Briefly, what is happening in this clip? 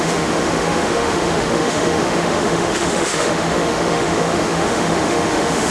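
Dust collector and shop vacuum running steadily, pulling air and sawdust down through the collection hood, with a few light ticks.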